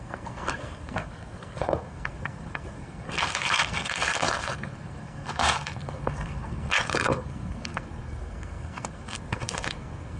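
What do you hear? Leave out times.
Packaging handled by hand: a small cardboard box and plastic-wrapped packets being lifted and shifted about in a padded case, with scattered taps and clicks and bursts of plastic crinkling.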